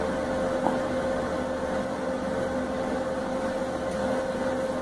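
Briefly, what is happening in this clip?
Steady electrical hum of a quiet room.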